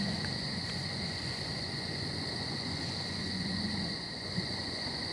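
Crickets chorusing: a faint, steady high-pitched trill that never breaks, with one soft click a little after four seconds in.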